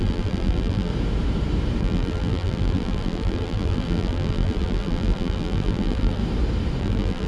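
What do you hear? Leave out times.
Steady flight-deck noise of a Boeing 737-800 on short final approach: an even rush of air over the cockpit mixed with the engines at approach power.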